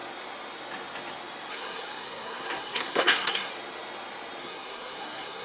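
Homemade automated rifle-brass annealer running, with a steady hiss under short, damped metallic clinks of brass cases moving through the feed wheel and dropping: three small clusters, the loudest a little past three seconds in. The machine's parts are sprayed with rubberized sealer to stop the brass ringing.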